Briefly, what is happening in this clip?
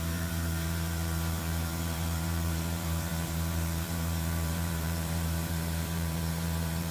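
Spindle of a 2004 Intermac Pro CNC stone centre running as its tool works around a cutout in a stone slab: a loud, steady machine hum with several held tones.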